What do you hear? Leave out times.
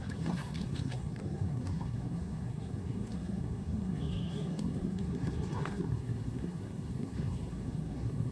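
Hands splashing and squelching in the shallow muddy water of a flooded rice paddy, a few faint scattered splashes, over a steady low rumble.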